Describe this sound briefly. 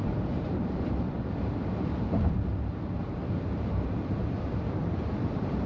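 Heavy trucks' diesel engines in road traffic, a steady low rumble.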